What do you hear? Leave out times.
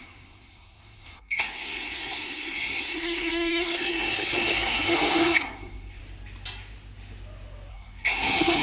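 Electric power drill running in two goes.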